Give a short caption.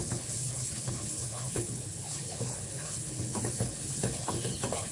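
A wooden spatula stirring and scraping jaggery and butter around a nonstick pan over low heat, with a steady sizzle as the jaggery melts down into caramel.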